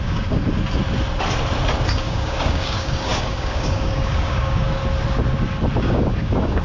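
Drag lift station machinery running: a steady low rumble with a held whine that stops about five seconds in, and several sharp metallic clacks in the middle.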